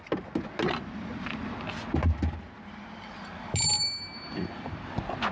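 Tools and parts being handled: scattered clicks and knocks, a dull thump about two seconds in, and near four seconds a sharp metal clink that rings briefly like a small bell, as from a steel socket or wrench striking metal.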